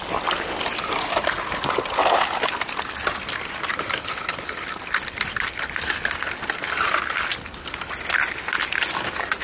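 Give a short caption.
Thin sheets of ice crackling and clinking as they drift in and grind against the shore rocks: a dense, irregular run of small clicks and scrapes.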